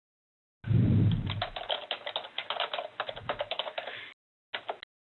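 Computer keyboard typing: a dull bump about a second in, then a quick run of keystrokes for about three seconds as a web address is typed. A few separate clicks follow near the end.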